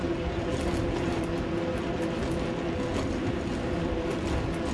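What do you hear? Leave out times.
Riding noise picked up by a camera mounted on a moving bicycle: steady road and wind rush with constant rattling clicks from the mount as it shakes over the tarmac.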